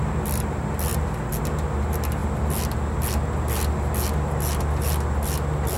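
Insects chirping in a steady rhythm, about two short high pulses a second, over a constant high-pitched buzz and a low steady hum.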